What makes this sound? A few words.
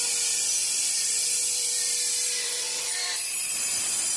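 stone grinding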